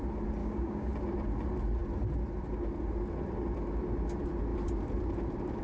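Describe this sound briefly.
Cabin noise of a Boeing 737 MAX 8 taxiing after landing, heard from inside over the wing: a steady low rumble with a constant hum from its CFM LEAP-1B engines at idle, and a few faint clicks.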